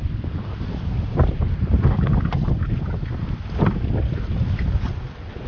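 Wind buffeting the microphone in a low, steady rumble, with a few short knocks of footsteps on wooden boardwalk steps.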